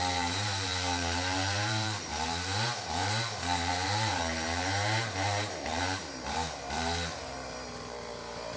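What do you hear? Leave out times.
Two-stroke chainsaw cutting into an oil palm trunk.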